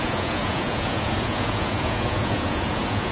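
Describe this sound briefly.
C-130J Super Hercules in flight, heard from inside the cargo hold with the side paratroop door open: a loud, steady rush of slipstream wind with the low drone of its four turboprop engines underneath.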